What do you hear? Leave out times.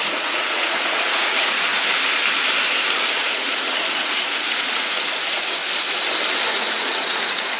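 Model trains running on the layout's track.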